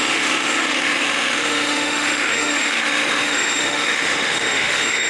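Align T-rex 700E electric RC helicopter hovering in place under GPS position hold: a steady whine from its motor and rotors, holding an even pitch throughout.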